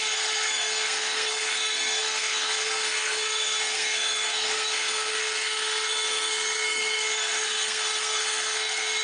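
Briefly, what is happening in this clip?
Small handheld craft heat gun blowing steadily to dry chalk paint on wood: an even rushing hiss with a steady hum.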